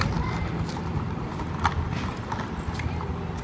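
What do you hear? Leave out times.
Irregular light clicks and knocks scattered over a steady low hum, typical of hard surfaces being struck or rolled over outdoors.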